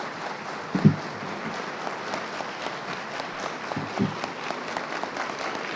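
Audience applauding steadily: many people clapping together, with a short low thump about half a second in.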